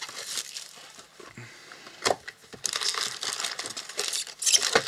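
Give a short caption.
Foil-wrapped Panini Chronicles trading-card packs crinkling and tearing as they are pulled from the box and one is ripped open, in short, faint, irregular bursts.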